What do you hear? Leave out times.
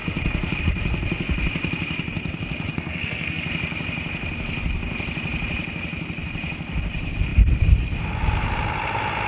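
Vintage tractor engine running under load with a rapid, even beat of firing strokes as it pulls a plough.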